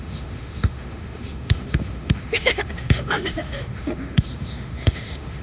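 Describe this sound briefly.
A soccer ball being juggled in the air between players, kicked and headed back and forth.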